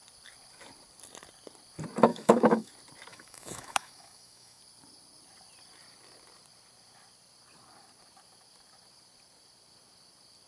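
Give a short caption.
Insects buzzing steadily in two high-pitched tones.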